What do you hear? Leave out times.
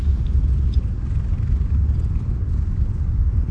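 Cat purring steadily close by, a low continuous rumble.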